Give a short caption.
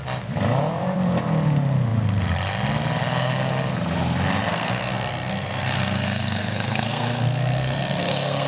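Several demolition derby cars' engines revving up and down over and over as they drive and ram.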